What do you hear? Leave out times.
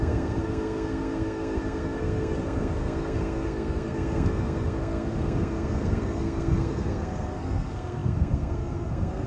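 Kymco Agility City 50cc four-stroke scooter engine running at riding speed, heard from the rider's seat over a low rumble.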